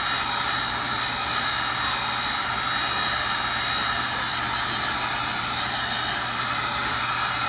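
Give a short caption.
Handheld heat gun blowing steadily, a constant rush of air with a high whine from its fan, held over alcohol ink on a stainless steel tumbler to set the ink.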